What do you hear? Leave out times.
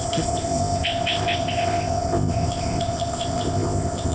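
Night insects in tropical forest: a steady high buzz of crickets.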